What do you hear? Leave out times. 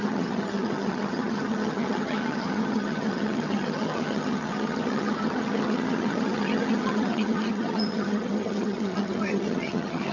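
Small diesel shunting locomotive's engine running with a steady note as it hauls a rake of passenger coaches slowly past, the coaches rolling along the track.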